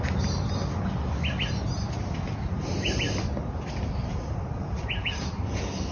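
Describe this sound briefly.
A small bird chirping over and over.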